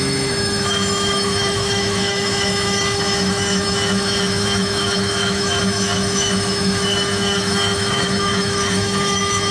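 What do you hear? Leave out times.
CNC router spindle running as its bit carves a wooden cylinder turning on the rotary axis.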